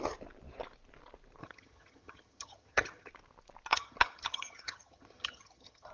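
Close-up chewing of a mouthful of soft pork-stuffed cucumber soup, wet and irregular, with scattered sharp mouth clicks.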